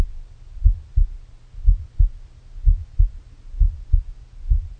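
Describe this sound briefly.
A person's heartbeat picked up through the skin of the belly: steady, deep thumps in pairs, lub-dub, over a low steady hum.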